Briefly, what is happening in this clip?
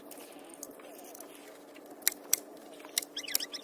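Irregular sharp clacks of a hand staple gun stapling a tarp down to a wooden frame, over faint high chirping.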